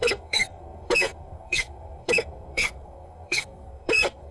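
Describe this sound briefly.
Adult female peregrine falcon calling close to the microphone.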